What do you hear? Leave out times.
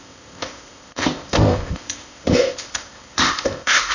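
Gym gear (clothes, trainers, plastic bottles, a shaker and a table-tennis bat) being dropped and set down one piece after another on a wooden floor.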